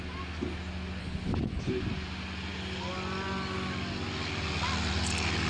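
Two Van's RV-7 light aircraft on a formation take-off, their piston engines and propellers at full power, steadily growing louder as they come closer. A brief loud bump sounds a little under one and a half seconds in.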